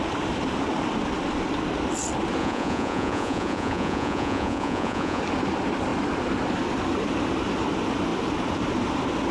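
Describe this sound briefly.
Steady rush of a small stream, with water pouring out of a concrete culvert into a pool.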